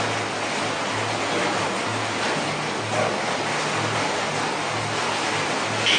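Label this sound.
background noise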